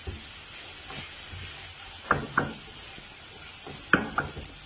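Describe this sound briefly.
Shredded vegetables sizzling steadily as they sauté in a non-stick frying pan, stirred with a silicone spatula. The spatula scrapes and knocks against the pan in short pairs of strokes several times.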